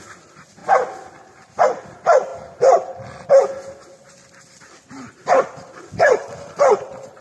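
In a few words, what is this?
dog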